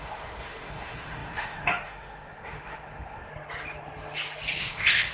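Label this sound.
water tap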